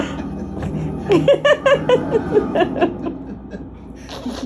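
A person laughing: a quick run of short ha-ha sounds starting about one and a half seconds in, trailing off by about three seconds.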